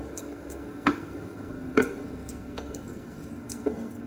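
Spatula knocking and scraping in a nonstick frying pan as green peas in masala are stirred and fried, with two sharper knocks about one and two seconds in and lighter taps between. A faint steady hum runs underneath.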